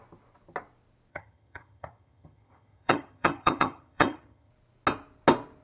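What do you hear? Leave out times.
A black plastic spoon stirring shrimp in a stainless steel skillet, scraping and clicking against the pan.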